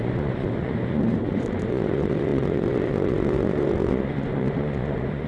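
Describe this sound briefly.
Junak motorcycle engine running under way, its pitch shifting a few times, mixed with wind and road rumble.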